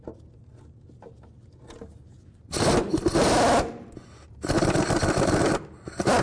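A few faint metal clicks, then an impact wrench hammering in two bursts of about a second each and a short third burst near the end, spinning the castle nut off the upper ball joint stud.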